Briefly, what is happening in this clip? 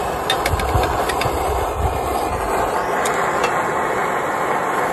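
Seafood and green-onion pancake sizzling steadily in a frying pan on a camp gas burner.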